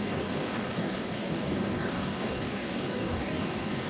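Covered hopper cars of a grain train rolling past at steady speed, wheels clattering over the rail joints in a continuous loud rumble.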